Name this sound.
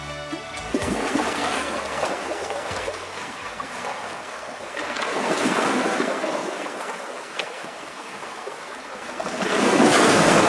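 rushing noise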